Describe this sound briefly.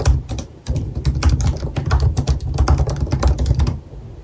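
Typing on a laptop keyboard.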